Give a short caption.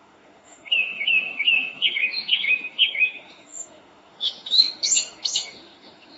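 Japanese thrush singing.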